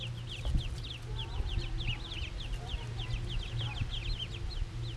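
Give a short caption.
A brood of ducklings peeping without pause, a rapid stream of short, high, falling peeps.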